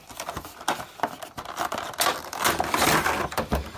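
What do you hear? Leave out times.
Cardboard box flap opened and a clear plastic figure tray crinkling and clicking as a vinyl toy figure is slid out and handled.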